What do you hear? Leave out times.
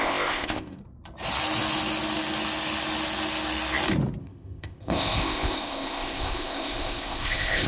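Cordless power driver with an 8 mm socket running in blower-housing bolts on a small engine, spinning in three steady runs with short pauses between them.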